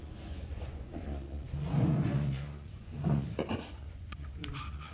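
Dull thuds and handling knocks over a steady low hum, with a couple of sharp clicks near the end.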